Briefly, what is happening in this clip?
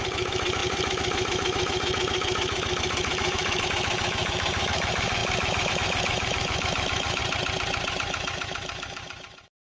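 Vintage Lister single-cylinder air-cooled diesel stationary engine running steadily, each firing stroke an even knock.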